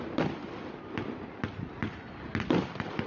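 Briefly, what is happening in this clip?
Fireworks display.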